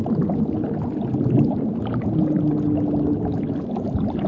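Bubbling, sloshing water, with one short low steady tone held for about a second near the middle.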